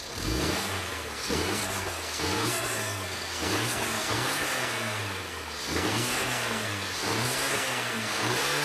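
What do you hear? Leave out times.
2014 Mercedes-Benz CLA 250's turbocharged 2.0-litre four-cylinder engine, with its factory Mercedes diverter valve, revved repeatedly in quick blips, the engine note rising and falling each time. Faint high whistles fall away after some of the revs.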